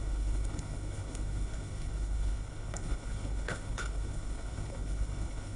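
A few scattered computer keyboard keystrokes, the sharpest about two and a half and three and a half seconds in, over a steady low hum.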